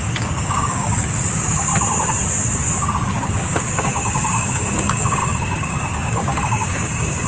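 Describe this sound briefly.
Steady high-pitched drone of an insect chorus.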